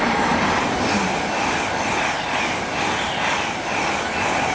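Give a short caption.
Express passenger trains passing close at speed, one after another: the steady rushing noise of wheels on rail and air, with scattered sharp clicks.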